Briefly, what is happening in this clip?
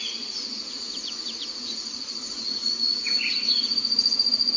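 Continuous high-pitched insect trill, pulsing rapidly and shifting slightly in pitch.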